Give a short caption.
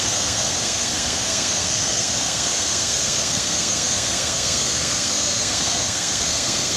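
Steady rushing of the Ouzoud waterfall pouring into its plunge pool, an even noise that holds unchanged throughout.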